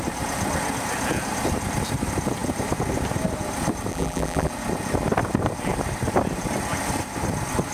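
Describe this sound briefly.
A heavy crane's engine running steadily, with frequent knocks and rattles throughout.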